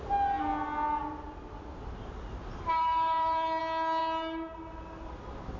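Indian Railways WAP-4 electric locomotive's dual-tone horn sounding twice: a short honk about half a second in that steps between two tones, then a louder, longer blast about three seconds in lasting nearly two seconds.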